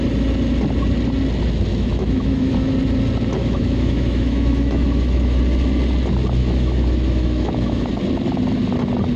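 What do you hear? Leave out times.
Car engine running and tyre noise on a wet road during rain, heard from inside the cabin: a steady hum whose pitch shifts a little as the car changes speed, over an even wash of road and rain noise.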